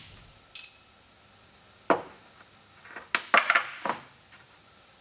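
Metal parts of a disassembled Rotax 912 ULS gearbox being set down on a wooden workbench. About a second in there is a clink with a short high ring, then a single knock, then a quick cluster of knocks and clinks around three to four seconds in.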